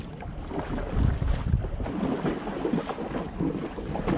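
Lake water sloshing and splashing around two ponies' legs as they wade in the shallows. Wind buffets the microphone, louder from about half a second in.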